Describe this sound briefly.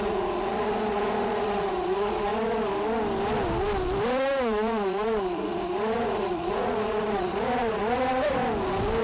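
FPV racing quadcopter's brushless motors and propellers whining loudly through the onboard action camera's microphone.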